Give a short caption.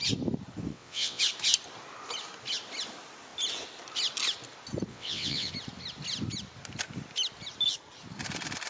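Birds calling and chirping in quick, short phrases, with crow-like caws among them.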